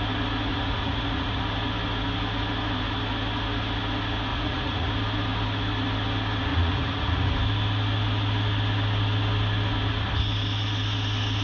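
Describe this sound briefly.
Tormach 770M+ CNC mill spindle spinning a metal part at about 3000 rpm against a fixed turning tool, the mill turning it like a lathe at 8 thou per rev.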